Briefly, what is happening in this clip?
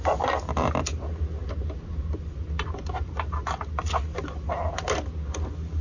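Irregular small metal clicks and taps of a screwdriver turning the needle-plate screws on a sewing machine and of the metal parts being handled, over a steady low hum.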